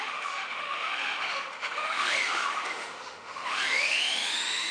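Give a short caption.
Electric radio-controlled car's motor whining, its pitch rising and falling again and again as the car speeds up and slows down, over a steady hiss from the wet pavement.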